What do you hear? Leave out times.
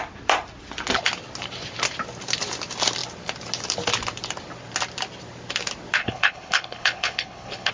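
Plastic snack bags crinkling and rustling as they are handled and sealed, with many sharp clicks and crackles.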